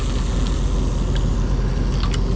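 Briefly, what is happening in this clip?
Steady low rumble.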